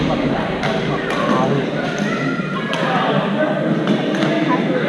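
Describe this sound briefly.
Badminton rackets hitting shuttlecocks, sharp pops at irregular intervals from several courts, among the chatter and calls of players, echoing in a large gym.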